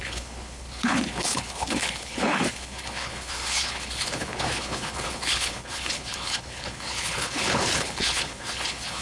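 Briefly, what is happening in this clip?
Gloved hands working potting soil in plastic planters.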